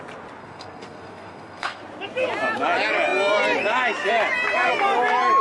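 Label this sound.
baseball bat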